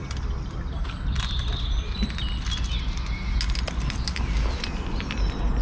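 Small birds chirping and calling: short high chirps and a few descending whistles, with scattered sharp clicks, over a steady low rumble.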